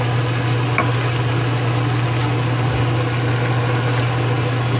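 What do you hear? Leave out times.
Diced celery, onion and mushrooms sizzling in a skillet while a wooden spoon stirs them.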